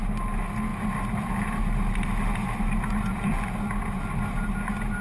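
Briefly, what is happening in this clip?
Airflow rushing over the microphone of a camera mounted on a hang glider in flight: a steady low buffeting rumble, with faint wavering high tones now and then.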